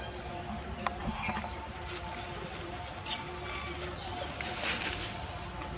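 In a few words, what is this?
chirps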